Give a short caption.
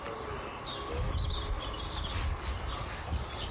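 Garden birds chirping.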